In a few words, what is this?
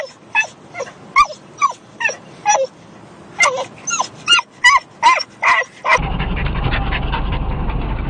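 dog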